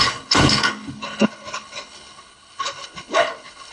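Metal clanks and clicks from the steel float-ride seat suspension of a John Deere 3010 tractor being worked by hand. One louder knock about half a second in leaves a low ring, then a few light clicks and another sharp knock near the end.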